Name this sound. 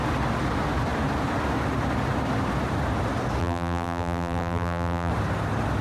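traffic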